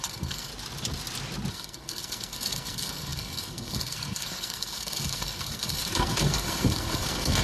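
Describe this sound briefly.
Storm ambience: rain and gusty wind with an irregular low rumble.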